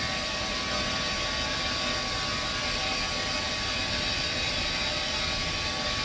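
Steady industrial machinery drone from a waste-processing and paper plant, an even rushing roar with faint steady hums mixed in.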